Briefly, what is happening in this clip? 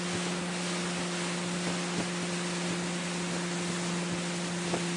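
Motorboat engine running at a steady pitch under way, towing at speed, with wind hissing on the microphone and water rushing past.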